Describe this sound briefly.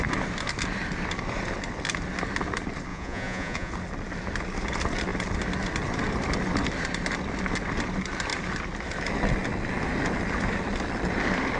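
Mountain bike being ridden along a dirt singletrack trail: steady tyre noise over dirt and rocks with frequent small rattles and clicks from the bike, swelling louder now and then.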